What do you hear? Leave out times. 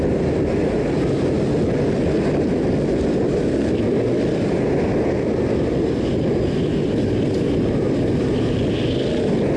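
Yamaha Ténéré 700's parallel-twin engine running steadily while the bike is ridden, under a steady rushing noise.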